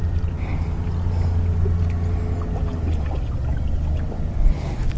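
A boat motor humming steadily at a low, even pitch.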